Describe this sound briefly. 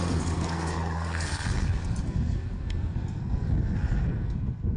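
Rally car engines at full throttle on a tarmac stage, revving high and stepping up and down through the gears.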